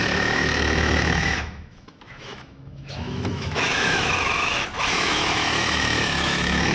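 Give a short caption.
Cordless power tool running with a steady motor whine against wood framing.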